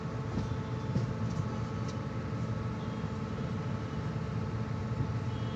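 Passenger train running on the rails, heard from on board: a steady low rumble with a steady hum over it and a few faint clicks in the first couple of seconds.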